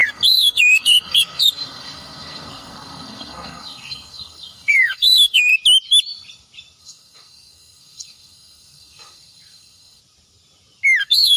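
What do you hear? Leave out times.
Oriental magpie-robin singing.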